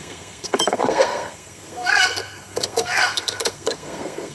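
Light metallic clicking of a hex key and bolt being worked on a bike's front fork, with a quick cluster of clicks about half a second in. A crow caws twice, about a second apart.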